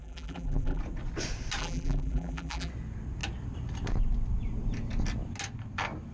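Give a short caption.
Irregular metallic clicks and clinks of J-hook nuts and washers being handled and turned by hand on the floor of an aluminum diamond-plate truck toolbox.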